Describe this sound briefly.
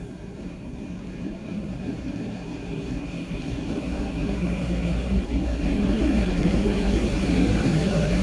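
A low engine drone with a steady hum in it, growing gradually louder.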